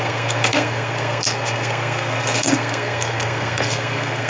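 A few faint metal clicks as small hardware is worked by hand: a screwdriver on a screw and steel washer. There are about four scattered clicks over a low steady hum.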